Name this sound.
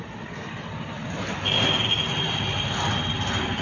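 engine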